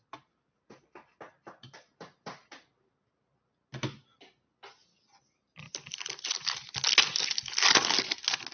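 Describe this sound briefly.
Light clicks and taps of trading cards being handled.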